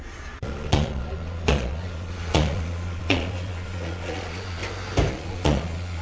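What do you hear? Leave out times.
Steel rebar clinking.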